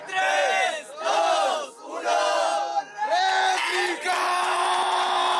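Crowd chanting and shouting in unison, in a string of short rising-and-falling shouts. About four seconds in, they go into one long drawn-out shout.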